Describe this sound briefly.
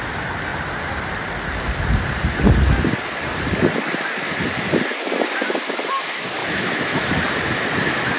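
Canada geese honking on and off over a steady rush of wind on the microphone and moving water.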